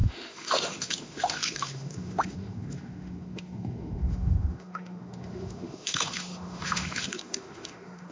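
Water sloshing and splashing as a hand handles stones in a shallow creek, with sharp clicks and splashes in two clusters, about half a second in and again around five and a half seconds in.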